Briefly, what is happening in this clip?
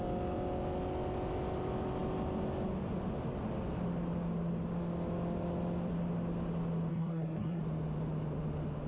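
A modified Peugeot 106 Quicksilver's engine is pulling hard at high revs, heard from inside the cabin over steady tyre and road noise.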